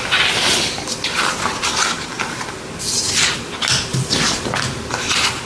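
Paper planner pages and sticker sheets being handled: soft rustling with scattered light clicks and ticks, the sharpest a little before the four-second mark.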